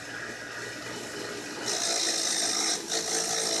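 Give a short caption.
A bench grinder's wire wheel spinning with a steel brake caliper piston from a Mercedes W123 pressed against it, scouring rust and dirt off its surface.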